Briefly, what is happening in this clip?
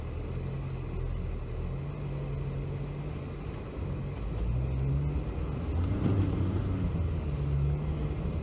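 Dacia Duster's engine running under load as the car drives over a rough dirt trail, with a steady rumble whose pitch rises and falls with the revs.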